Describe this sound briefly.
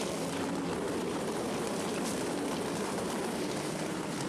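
IndyCar race cars' engines running at speed on track, several cars passing in turn. The sound is a loud, steady engine note whose pitch shifts as each car goes by.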